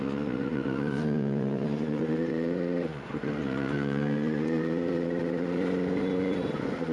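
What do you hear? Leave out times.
Benelli 600i's inline-four engine, loud through an aftermarket IXIL exhaust, as the bike is ridden.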